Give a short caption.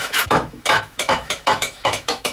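Hand tool working an ash hurley blank.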